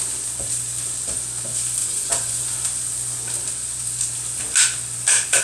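Chopped onions and garlic sizzling softly in oil in an electric skillet while being stirred, with faint scraping of the utensil. Near the end the utensil is knocked three times on the skillet to shake off the food clinging to it.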